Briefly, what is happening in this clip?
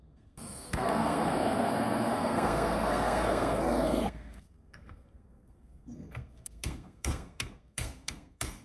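Ratchet wrench and socket unscrewing the air inlet fitting from a jackhammer body held in a vise.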